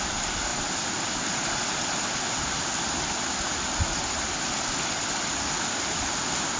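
River water rushing over a shallow rapid, a steady, even hiss. A single soft low thump about halfway through.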